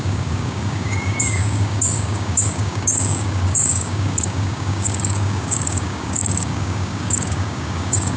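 Dark-eyed junco nestlings begging while being fed: faint, thin, high-pitched cheeps, repeated about twice a second from about one and a half seconds in.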